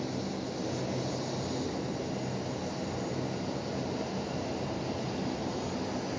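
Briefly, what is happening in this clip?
Twin turboprop engines of a De Havilland Canada Dash 8-400 (Q400) running at taxi power as the aircraft rolls past: a steady propeller drone with a thin high turbine whine above it.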